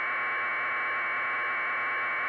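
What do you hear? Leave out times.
Steady, unchanging hiss like radio static, squeezed into a narrow mid-pitched band.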